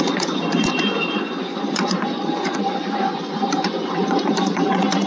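Computer keyboard typing: quiet, irregular key clicks.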